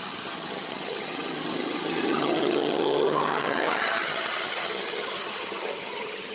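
A motor vehicle passing by: its engine and tyre noise grow louder to a peak about two and a half seconds in, then fade away.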